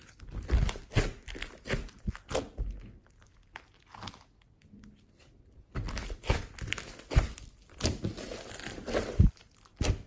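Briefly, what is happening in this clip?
Hands squeezing and kneading a large mass of glossy slime mixed with floam beads.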